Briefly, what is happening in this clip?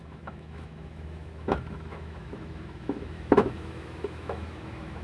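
Scattered clicks and knocks of hands pulling loose a car's rubber air intake hose from the air filter housing.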